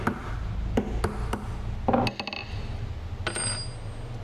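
Light hammer taps on a steel pin punch, about five in the first second and a half, driving the roll pin out of a clutch hydraulic line fitting on a master cylinder. Then come handling clatter and, near the end, a short metallic ring as a small steel part is set down.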